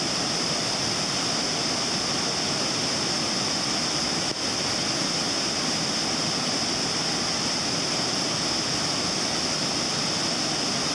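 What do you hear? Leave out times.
Burney Falls waterfall, its many streams pouring down the cliff into the plunge pool, making a steady, unbroken rush of falling water with a strong high hiss.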